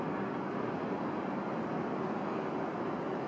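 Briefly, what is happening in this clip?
R42 subway train rolling slowly toward the station on an elevated track: a steady noise of steel wheels on the rails.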